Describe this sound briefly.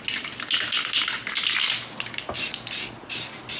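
Aerosol can of high-temperature primer spraying onto brake calipers.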